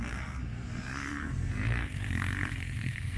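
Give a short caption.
Motocross dirt bike engine revving up and dropping off repeatedly as it is ridden around a dirt track, over a steady low rumble.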